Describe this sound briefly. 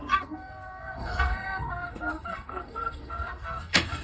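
A flock of domestic hens clucking, many short calls overlapping.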